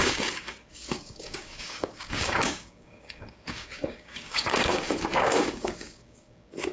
Waving around and throwing a book at different speeds. The book is a 350 page paperback called "In The Land of Invented Languages" by Arika Okrent, in case you were wondering. Recorded on my Tonor TC30 USB condenser microphone.
air, book, book-throwing, flip, flipping-pages, page, paper, paperback, sheets, throw, throwing-paper, turn, turning, waving-paper